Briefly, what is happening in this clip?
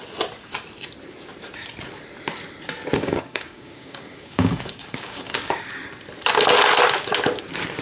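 Loose orchid bark rustling and the thin plastic-bottle pot crinkling as hands push bark in around the roots. Scattered small clicks.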